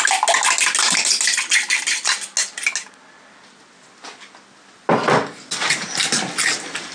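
Eggs beaten briskly with a utensil in a terracotta bowl: rapid clicking taps against the bowl. The sound cuts out entirely for about two seconds midway. It comes back as a utensil scraping and tapping in a ceramic dish, mixing the beaten eggs into grated raw potatoes.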